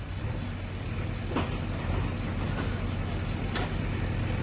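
JCB backhoe loader's diesel engine running steadily, with two sharp knocks about a second and a half apart midway and a spell of crunching clatter near the end as the machine works among the demolition debris.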